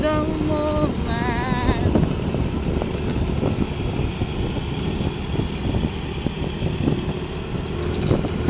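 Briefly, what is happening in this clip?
Yamaha scooter's engine running while riding along a road, with wind buffeting the microphone.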